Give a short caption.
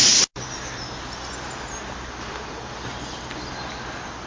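London Underground A Stock train.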